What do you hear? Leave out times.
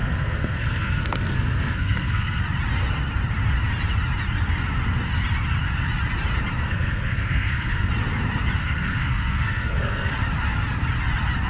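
A large flock of snow geese in flight, hundreds of birds honking at once in a dense, continuous chorus. A few sharp clicks cut through it.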